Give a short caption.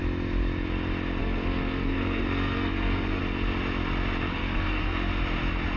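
Suzuki DR-Z dual-sport motorcycle's single-cylinder engine running at road speed from on board, with wind rushing past.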